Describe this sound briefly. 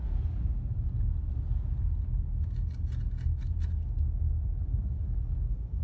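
Steady deep road and engine rumble heard inside a moving car's cabin.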